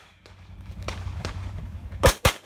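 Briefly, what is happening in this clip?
Competition pistol fire.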